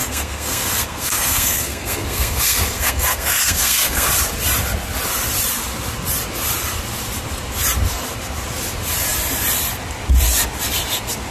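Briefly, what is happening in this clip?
Hands rubbing and pressing a sheet of adhesive-backed EVA foam decking down onto a boat floor, a run of irregular scuffing strokes.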